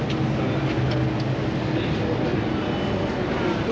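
Street ambience dominated by a steady low mechanical hum, typical of a nearby vehicle engine running, with a few faint ticks.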